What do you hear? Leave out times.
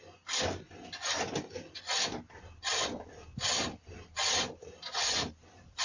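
A hook tool cutting a cherrywood bowl blank turning on a treadle-driven pole lathe.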